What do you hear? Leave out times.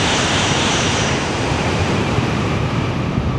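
E5 series Shinkansen bullet train passing through at high speed without stopping.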